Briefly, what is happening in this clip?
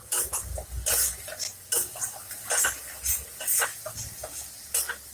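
Flat steel spatula scraping and clacking against a stainless steel kadai in quick, irregular strokes while stirring a frying spice paste.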